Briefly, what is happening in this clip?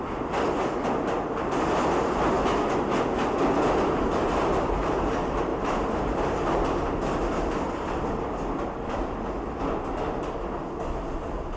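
R46 subway train running into the station: a steady rail rumble with rapid clicking of wheels over rail joints.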